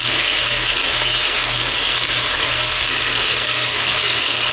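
Chicken drumettes pan-frying in a skillet: a steady sizzle.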